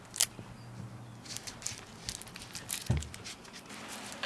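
Plastic bags and masking tape crinkling and crackling as a small taped figure is handled and wrapped, with scattered sharp crackles and one dull thump about three seconds in.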